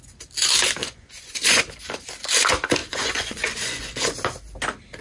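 Paper envelope being torn open and its cards pulled out: a few short bursts of paper tearing and rustling, the strongest about a half, one and a half and two and a half seconds in, then softer rustles.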